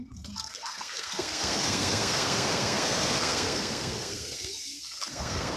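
A small wave washing up the sand close by: a rushing hiss of water and foam that swells over a second or two, peaks about one and a half to two and a half seconds in, then fades as it draws back, with the next wash starting to rise near the end.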